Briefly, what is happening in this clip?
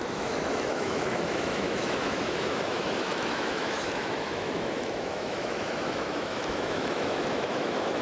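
Surf washing up the beach.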